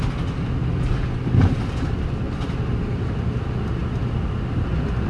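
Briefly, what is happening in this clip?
Mitsubishi Fuso Aero Midi (KK-MK27HM) bus diesel engine running under way, heard from inside the cabin as a steady drone that shifts in pitch a few times as the bus changes speed.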